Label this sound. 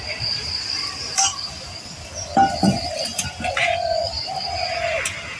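dove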